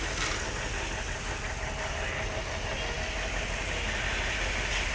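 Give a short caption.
Diesel dump truck engine running while crushed stone slides and pours off its raised tipper bed, a steady rushing hiss over the engine rumble that swells and fades.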